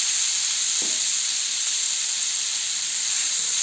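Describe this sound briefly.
Diced boiled turnips sizzling in hot oil in a non-stick frying pan, with a spatula scraping and stirring through them in short, irregular strokes.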